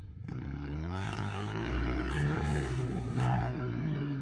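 Motocross dirt bike engine revving as the bike rides the track and takes a jump. The pitch rises and falls with the throttle, and it is loudest a little past the middle.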